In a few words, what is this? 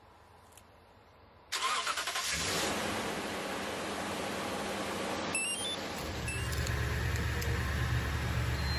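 car engine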